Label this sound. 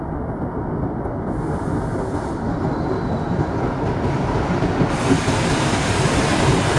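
train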